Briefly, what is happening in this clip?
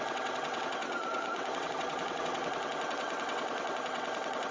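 Bernina Activa 240 sewing machine running at speed with no fabric.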